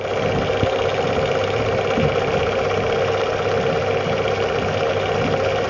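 Prinz Magnon film projector running, its motor and film-transport mechanism giving a steady, fast clatter over a hum. It starts a moment in.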